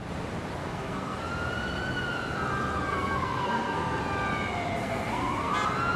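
Emergency vehicle siren in a slow wail, rising, falling over several seconds and rising again, over a steady hum of city traffic.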